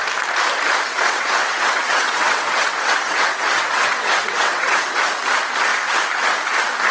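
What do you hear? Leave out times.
Audience clapping in a hall, a steady applause of many hands.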